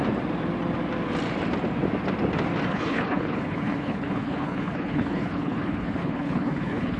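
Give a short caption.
Steady engine hum and road noise from a vehicle driving at speed, with wind on the microphone and a few brief louder whooshes.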